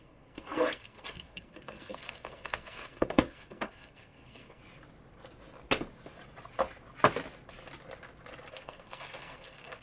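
Plastic wrapping on a Panini Impeccable football card box crinkling and tearing as the box is opened, in several sharp crackling bursts with handling noise between them.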